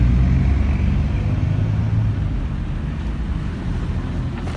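A car driving past on a snowy street, a low rumble that slowly fades as it goes by.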